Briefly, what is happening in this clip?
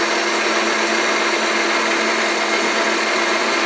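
Small metalworking machine tool running with a steady motor and gear whine over cutting noise.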